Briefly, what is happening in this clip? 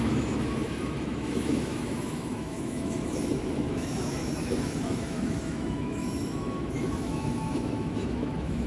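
Passenger train arriving at a station platform.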